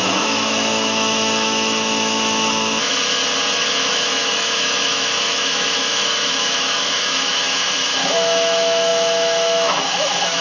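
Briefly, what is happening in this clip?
CNC milling machine cutting a pocket into a brass block with an end mill.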